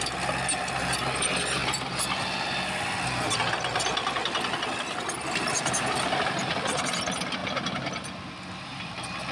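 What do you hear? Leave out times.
Bulldozer's diesel engine running steadily while working, with metallic clanks and rattles over it.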